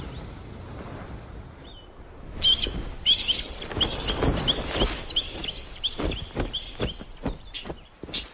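Ospreys giving a run of shrill, repeated whistled chirps, about three a second, starting about two seconds in and lasting some five seconds. Wings flap and rustle through it. These are the agitated calls of a nest owner seeing off an intruding osprey.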